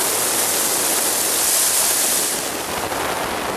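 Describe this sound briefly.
Large RC sport jet's model turbine engine running at power: a loud, steady rushing noise with wind on the microphone.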